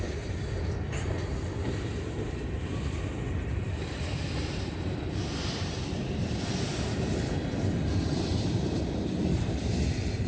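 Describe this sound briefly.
Covered hopper cars of a freight train rolling past close by: the steady noise of steel wheels on the rails.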